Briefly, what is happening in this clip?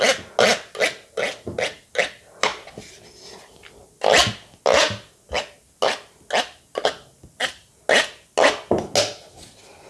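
Kitchen knife cutting excess pastry dough around the rim of a metal baking tin.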